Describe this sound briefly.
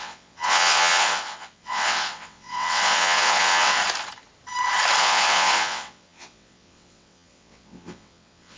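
WLToys 144001 1/14-scale 4WD RC buggy's electric motor and gear drivetrain spinning the wheels off the ground in about seven throttle bursts, the first ones short and the last few longer, each a whirring with a steady whine. A few faint clicks follow.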